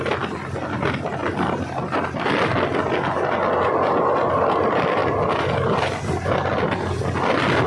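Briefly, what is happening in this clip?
Diesel railcar running, a steady engine drone with a dense rumble of wheels on track.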